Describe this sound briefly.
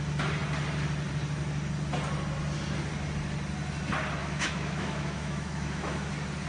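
Steady low hum of a bakery's tunnel oven production line running, with scattered short knocks and clatter.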